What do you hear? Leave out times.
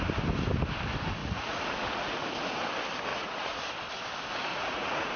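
Wind rushing over the microphone of a camera carried by a moving skier, over the steady hiss of skis sliding on packed snow.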